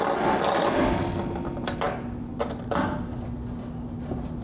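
Cordless driver with a hex bit tightening button-head bolts on a roof rack's front fairing in two short bursts within the first second, followed by a few sharp clicks.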